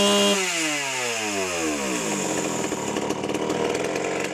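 Jonsered 49SP two-stroke chainsaw held at full revs, then the throttle is released about half a second in and the engine falls smoothly over about two seconds to a lumpy idle.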